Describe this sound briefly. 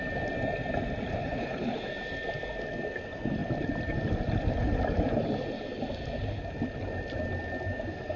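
Muffled underwater sound heard through a camera housing while scuba diving.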